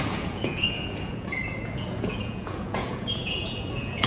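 Badminton rally: a series of sharp racket strikes on the shuttlecock, the loudest just after the start and near the end, with short high squeaks of court shoes between them.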